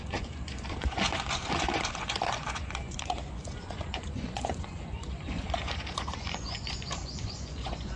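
Dog eating from a person's hand: scattered chewing and crunching clicks, thickest in the first few seconds, over a steady low background rumble.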